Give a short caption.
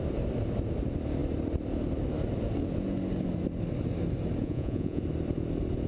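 Quad bike (ATV) engine running under way on the road, its pitch rising and falling with the throttle through the bends.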